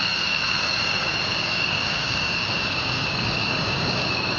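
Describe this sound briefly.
F-16 fighter jets' turbofan engines running at low power, a loud steady high-pitched whine with two strong tones.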